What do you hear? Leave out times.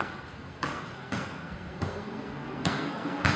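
A football kept up with bare feet.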